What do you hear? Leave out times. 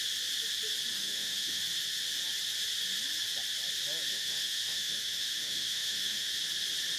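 A steady, unbroken high-pitched drone from a chorus of insects, with faint wavering low sounds now and then beneath it.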